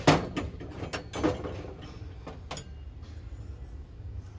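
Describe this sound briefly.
Several sharp knocks and clacks of hard objects being handled and set down over a steady low hum.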